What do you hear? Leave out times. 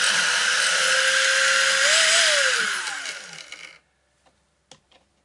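Drill press motor running steadily while the bit drills into a small metal part held in a wooden vise.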